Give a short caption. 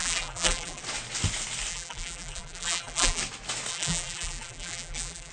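Foil trading-card pack wrappers being torn open and crinkled by hand: a continuous run of sharp crackles and rustles.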